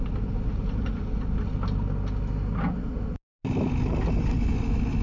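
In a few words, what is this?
diesel engine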